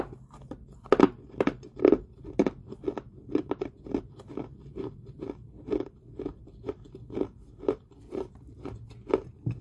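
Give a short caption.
Crunchy balls of Georgia white kaolin clay being bitten and chewed.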